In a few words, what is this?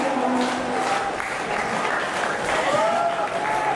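baseball bat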